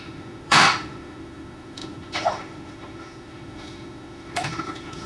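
Juice trickling from a cold-press juicer's spout into a pitcher. There is one sharp knock about half a second in and fainter knocks later.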